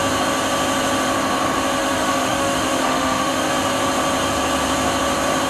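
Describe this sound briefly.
Siemens iQ300 front-loading washing machine in its spin cycle: the drum and motor run with a steady whir and a constant hum of a few held tones.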